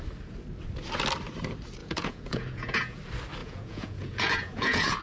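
Rummaging through a flea-market box of odds and ends: small hard items knocking and clattering together in irregular clicks and rattles, loudest near the end.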